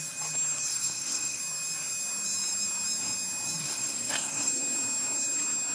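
3Doodler 2.0 3D printing pen running, its motorised extruder whirring steadily as it pushes out plastic filament, with two short clicks, one about four seconds in and one near the end.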